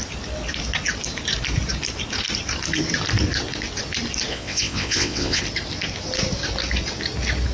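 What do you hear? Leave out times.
A cat eating from a plate: faint, quick, irregular wet clicks and smacks of chewing and licking.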